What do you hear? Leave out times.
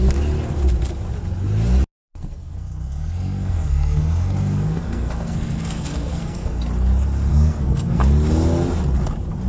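Lada Niva engine running and revving up and down as the 4x4 climbs and crawls through a muddy off-road trial course.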